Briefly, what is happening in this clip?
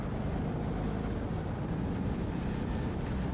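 Go-kart driven at speed, heard from on board: a steady motor rumble whose pitch rises and falls through the corners.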